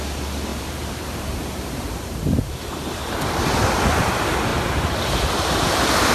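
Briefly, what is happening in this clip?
Small surf breaking and washing up a sandy beach at the water's edge, with three waves surging in and fading away. Wind buffets the microphone with a few low thumps.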